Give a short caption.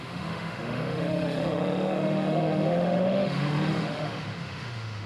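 Subaru Impreza WRX's turbocharged flat-four engine revving as the car slides sideways on a wet skidpan.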